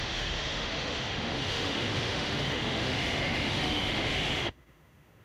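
Thunderbird 2's jet engines blasting at launch from the ramp: a loud steady roar with a faint rising whine in it, which cuts off suddenly about four and a half seconds in. A much quieter engine sound follows and slowly grows louder.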